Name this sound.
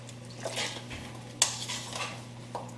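spaghetti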